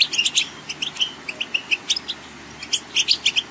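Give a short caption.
European goldfinches twittering in a flock.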